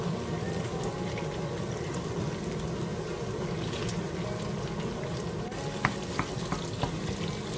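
Diced pork and pork fat frying in rendered fat in a wok, sizzling steadily while a wooden spatula stirs them. A few sharp taps come about five and a half to six and a half seconds in.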